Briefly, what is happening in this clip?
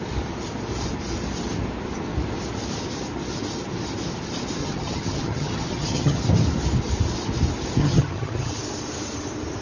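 Steel blade of a 20-inch Master Kuo GL-500 tuna knife being rubbed by hand over a Chosera 2000-grit waterstone, a steady scraping.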